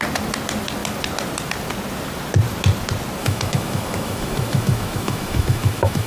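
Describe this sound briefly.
Hands pressing and patting a lump of unprocessed red clay onto a mud fireplace's chimney.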